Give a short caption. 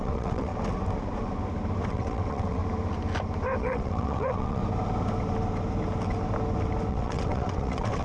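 Motorcycle engine running steadily on a gravel dirt road, with tyre and wind noise, heard from the rider's seat.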